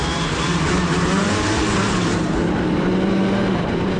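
Arctic Cat Catalyst snowmobile's 600 two-stroke engine running under throttle at mid revs, pulling along a snowy trail. Its pitch wavers up and down as the throttle moves.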